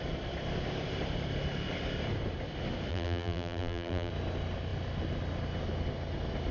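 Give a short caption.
Ducati Scrambler's L-twin engine running steadily under way on the road, with wind and road noise on the onboard microphone.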